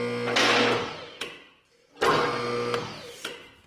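Two-post lift's electric hydraulic pump motor running in two short bursts with a gap between them. Each burst starts abruptly and winds down as the over-height limit switch at the top of the column cuts the power.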